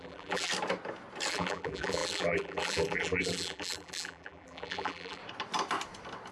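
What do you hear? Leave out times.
Hand socket ratchet on an extension, undoing a bolt.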